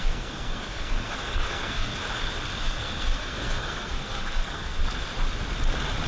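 Wind gusting on the microphone over the sea washing against shoreline rocks, a steady rumbling rush that rises and falls.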